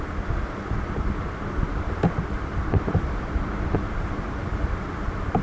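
Steady low background noise with four short, sharp clicks spread over a few seconds, the loudest about two and a half seconds in: a computer mouse being clicked while drawing.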